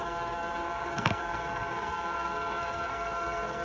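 Apple Lisa 2/10 computer running with its 10 MB hard drive: a steady hum made of several steady tones, with a single click about a second in.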